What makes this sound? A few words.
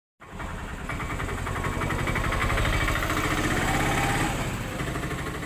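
motorcycle engine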